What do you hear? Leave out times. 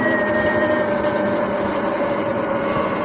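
Sur-Ron X electric dirt bike's motor whining as it is ridden.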